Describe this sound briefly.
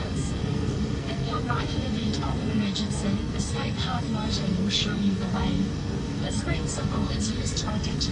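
Cabin noise of a Boeing 787-9 taxiing.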